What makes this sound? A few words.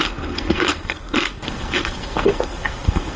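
rice cracker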